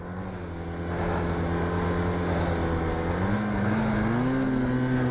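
Arctic Cat F1100 four-stroke snowmobile engine running steadily under throttle. A little past halfway it picks up in pitch and holds the higher note.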